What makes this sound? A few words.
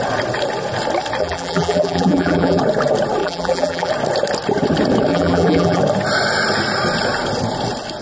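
scuba bubbles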